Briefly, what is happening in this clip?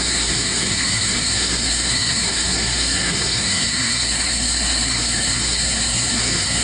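OKK VP9000 CNC vertical machining center running, a steady mechanical hum and hiss with a few constant tones over a low drone.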